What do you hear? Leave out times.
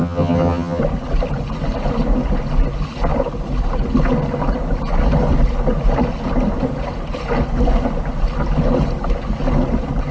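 Sea water slapping and sloshing against a plastic fishing kayak's hull, with a low wind rumble on the microphone.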